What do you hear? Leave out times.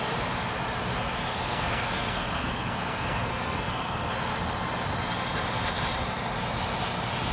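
Airbrush spraying thinned flat white paint: a steady hiss of air, with the spray booth's exhaust fan humming underneath.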